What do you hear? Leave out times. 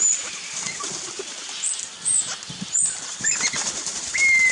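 Birds at a backyard feeding area: wings flapping in loud bursts several times, over frequent short high chirps and a few downward-sliding whistled calls.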